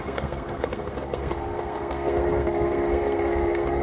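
The motor of a small ride-on vehicle running along a path: a steady whine over a low rumble, with faint ticks in the first half. About two seconds in it gets louder and rises slightly in pitch as the vehicle speeds up.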